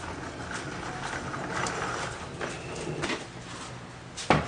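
Footsteps in sandals and a wheeled suitcase rolling over wet pavement, in an uneven patter. Near the end comes a single sharp knock at a door.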